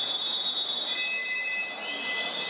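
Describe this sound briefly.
Spectators in a reverberant indoor pool hall cheering a race with long, shrill whistle blasts, one after another with short breaks, over a steady din of crowd noise.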